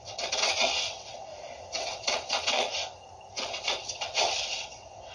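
Kitchen knife slicing through a peeled onion onto a wooden chopping board: about ten uneven cuts, each ending in a tap of the blade on the board.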